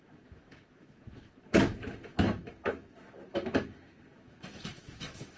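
A camper trailer door banging shut with one sharp knock about one and a half seconds in, followed by a few lighter knocks and clunks and a short rustle.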